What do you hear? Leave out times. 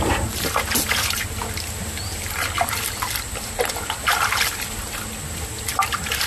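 Water splashing and sloshing in a plastic basin as hands scrub and rinse a puppy in soapy water, with scattered short splashes and trickles.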